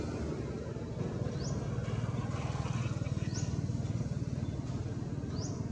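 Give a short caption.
Outdoor background.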